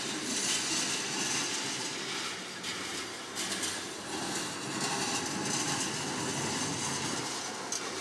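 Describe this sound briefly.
Freight train of tank cars rolling past.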